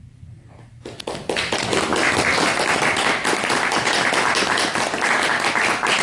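A brief hush, then audience applause that breaks out about half a second in and continues steadily.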